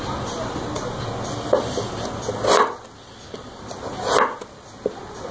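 Chef's knife slicing a raw carrot on a wooden cutting board: a few separate cuts, each a short crunch through the carrot ending in a sharp knock of the blade on the board, three loud ones about a second apart and a fainter one near the end.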